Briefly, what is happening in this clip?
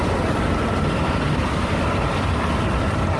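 Wind buffeting a phone microphone over a low, steady rumble of city street traffic.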